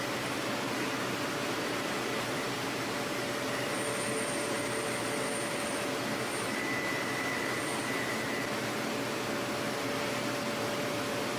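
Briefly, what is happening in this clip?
5-axis CNC mill roughing a Ti-6Al-4V titanium blisk with a ball end mill under flood coolant: a steady rush of coolant spray and cutting noise, with a steady whine from the cutting.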